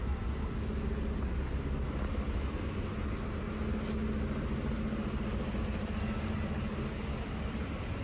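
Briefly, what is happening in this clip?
Steady street traffic noise, mainly the low hum of car engines running nearby.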